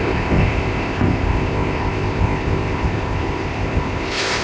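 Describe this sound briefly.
Metrô-DF Série 1000 electric multiple unit built by MAFERSA, standing at a platform with a steady hum, low rumble and a thin steady whine from its onboard equipment while its doors slide shut.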